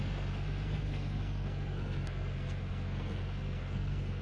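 A vehicle engine running steadily with a low, even drone, heard from aboard the moving vehicle, with a steady rushing noise over it.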